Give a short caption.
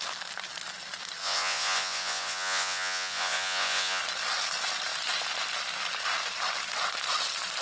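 A pot of broth boiling hard on a camp stove, with dense crackling and sizzling bubbles.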